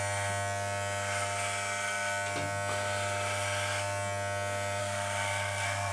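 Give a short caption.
Wahl Legend electromagnetic hair clipper running with a steady low buzz as it is passed over the scalp, cutting short hair.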